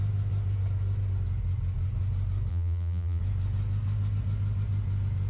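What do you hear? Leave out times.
Volvo B230 2.5-litre stroker turbo four-cylinder idling steadily, a loud, even low-pitched engine note with no revs.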